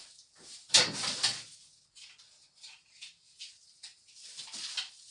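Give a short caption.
Irregular rustling, scuffing and knocking handling noises.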